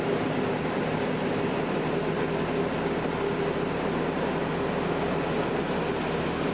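Cummins ISL9 diesel engine of a 2012 Gillig Low Floor bus running steadily, heard from inside the passenger cabin as a constant hum over road and cabin noise, with no change in pitch.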